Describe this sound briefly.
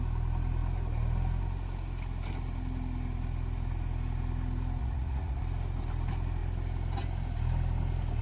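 JCB 3DX backhoe loader's diesel engine running steadily at a low idle-like pitch while the machine works in river water, with a few faint clanks.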